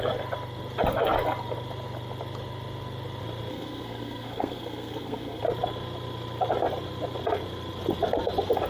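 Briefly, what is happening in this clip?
Honda motorcycle's engine running steadily at low speed on a rough dirt track.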